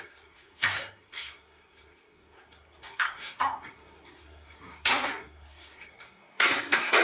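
Several sharp knocks and clatters from a toilet seat and lid being handled on a ceramic one-piece toilet, the loudest cluster near the end, over a steady low hum that stops about six and a half seconds in.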